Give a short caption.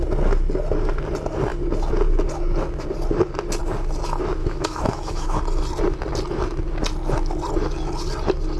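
Close-up eating of fluffy, snow-like ice: a metal spoon scraping into the heap and crisp, crackling crunches as it is bitten and chewed, in many small irregular clicks.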